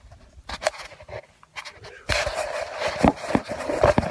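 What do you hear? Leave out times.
Handling noise from a phone camera being adjusted by hand.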